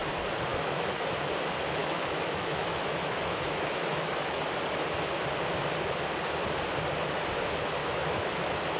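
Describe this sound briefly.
Wind buffeting the microphone in uneven gusts.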